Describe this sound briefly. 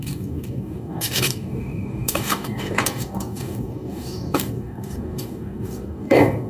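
Stone pestle (ulekan) knocking and pressing against a stone mortar (cobek) as fried tofu is crushed into chili sambal, with light clicks of metal tongs and kitchen scissors.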